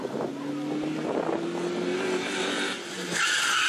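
Rally car engine running under load, its note slowly rising in pitch, then a loud rush of tyres sliding on loose gravel for the last second or so.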